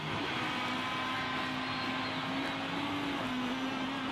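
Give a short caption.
Motocross dirt bike engines running as riders go past on the track.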